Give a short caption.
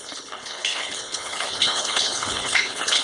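A water-dipped, potato-stuffed bread roll deep-frying in hot oil, sizzling and crackling densely.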